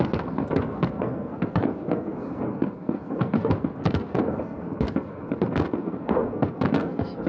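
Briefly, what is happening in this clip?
Aerial fireworks shells bursting in quick succession.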